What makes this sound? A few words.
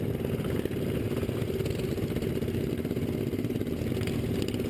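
motorcycle engine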